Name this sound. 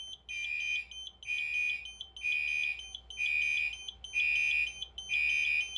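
fire alarm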